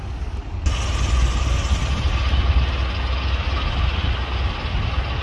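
Steady road-traffic noise with a low rumble; about a second in it turns abruptly louder and hissier.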